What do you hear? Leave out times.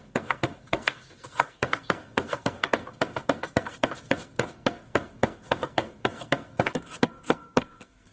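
A cleaver chopping rapidly on a wooden chopping board, mincing a fish-paste mixture.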